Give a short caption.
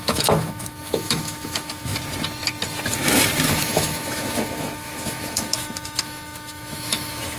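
Handling noise of a VGT turbo actuator being worked by hand onto the turbocharger: irregular clicks, knocks and rubbing scrapes as its housing and gear are wiggled into place, over a faint steady hum.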